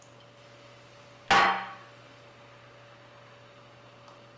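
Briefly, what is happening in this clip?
A glass root beer bottle set down on a granite countertop.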